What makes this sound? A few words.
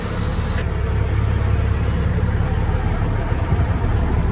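truck engine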